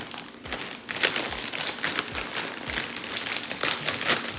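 Plastic bag of popcorn crinkling as it is handled and pulled open, a dense run of sharp crackles.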